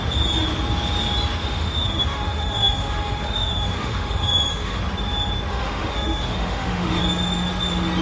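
Freight cars of a loaded garbage train rolling past, their steel wheels squealing on the rails: a continuous high squeal with fainter squeal tones that come and go, over a steady low rumble of wheels on track.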